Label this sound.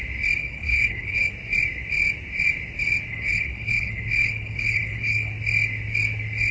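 cricket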